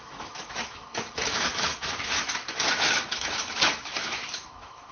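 Crinkling of a plastic instant-noodle packet as it is squeezed and shaken over the pan, starting about a second in and stopping near the end, with one sharp crackle just before it stops.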